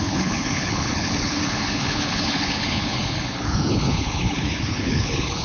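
Turbofan engines of a Delta regional jet running as it moves along the runway: a loud, steady rushing noise with a sweeping, phasing whoosh about halfway through.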